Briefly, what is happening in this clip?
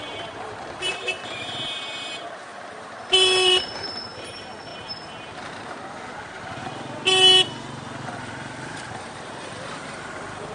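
Busy street traffic heard from a moving motorcycle.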